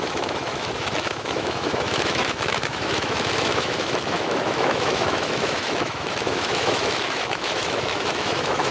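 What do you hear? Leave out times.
Vehicle driving along a rough dirt track: a steady mix of engine and tyre noise with wind buffeting the microphone.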